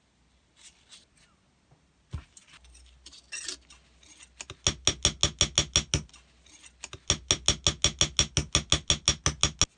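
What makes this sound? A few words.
hammer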